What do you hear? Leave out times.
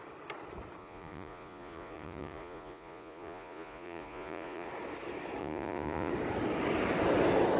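Wind buffeting the microphone and road noise during a bicycle ride.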